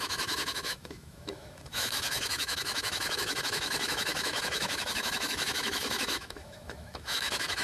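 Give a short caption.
A yucca hand-drill spindle spinning in a box elder hearth board makes a steady dry wooden rubbing.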